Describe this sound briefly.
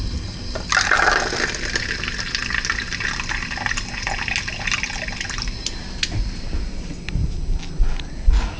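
Tap water running into a small paper cup over a stainless-steel sink.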